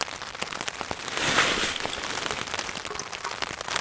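Rain falling on a Tarptent Scarp 1 tent: many separate drop taps over a steady hiss, with a brief louder rush about one and a half seconds in.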